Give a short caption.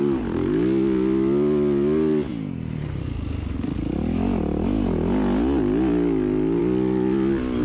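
2022 Yamaha YZ450F's single-cylinder four-stroke engine under hard riding, its pitch rising and falling again and again as the throttle is opened and closed.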